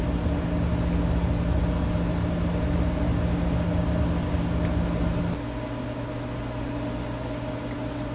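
Steady low electrical hum and whir of running machinery. About five and a half seconds in, part of it cuts off and a quieter, lower hum carries on.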